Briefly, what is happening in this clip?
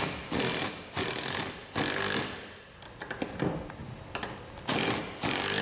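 Cordless impact driver hammering 13 mm bolts tight on a steel ladder-rack clamp bracket, in a series of short bursts of motor whine and rapid impacts, while a wrench holds the nut behind.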